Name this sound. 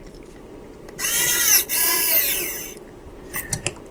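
electric screwdriver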